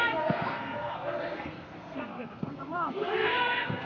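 Football players shouting and calling to one another on the pitch, several voices overlapping, with a few sharp thuds from the ball being kicked.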